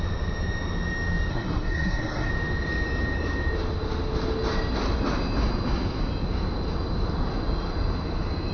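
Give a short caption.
Double-stack intermodal well cars rolling past on steel rails: a steady rumble of wheels on track.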